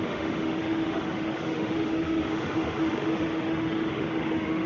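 Busy shopping-mall atrium ambience: a steady hum over a wash of background noise, which cuts off abruptly near the end.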